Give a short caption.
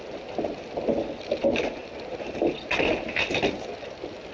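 A wolfdog's claws and paws tapping and scratching on the wooden deck and at a sliding glass door.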